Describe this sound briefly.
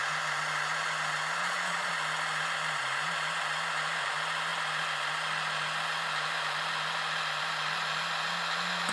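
Sound decoder of a Piko H0 Kaluga locomotive model playing through its small loudspeaker. A short hiss comes first.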